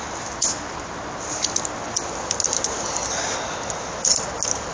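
Scattered short, light clicks and ticks, some in quick pairs or clusters, over a steady faint outdoor hiss.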